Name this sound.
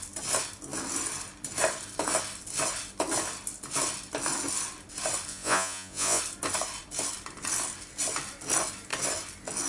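stirring sago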